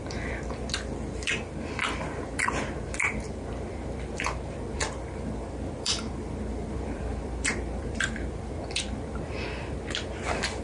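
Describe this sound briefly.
Someone chewing mouthfuls of plain cooked white rice eaten by hand.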